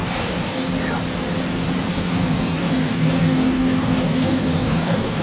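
Crickets chirping in a rapid, even pulse, over a steady hiss and a faint low hum.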